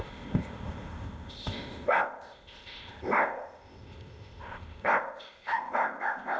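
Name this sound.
dog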